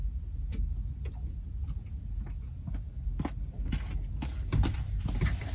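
Low steady rumble inside a parked car, with scattered faint light clicks and ticks that come more often near the end.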